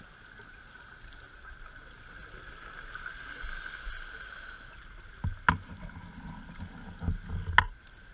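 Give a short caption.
Underwater ambience picked up by a diver's camera.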